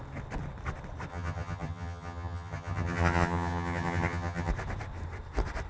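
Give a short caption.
Rustling and small clicks of hand work as thin electrical wires are pushed into a camper's canvas.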